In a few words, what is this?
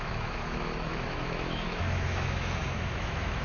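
bus engine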